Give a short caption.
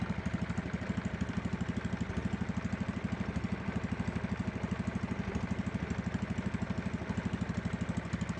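Kohler K301 single-cylinder four-stroke engine on a Howard Gem rotavator running steadily at an even speed, out of gear.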